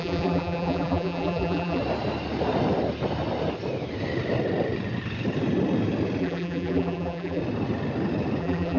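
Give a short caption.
Motorcycle engine running at a steady pace while riding, a constant low hum under rough rumble and wind noise.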